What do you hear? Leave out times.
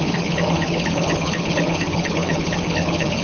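Toilet paper rewinding and converting line running: the steady whir of its rollers and drives with a low hum and a fast, even ticking.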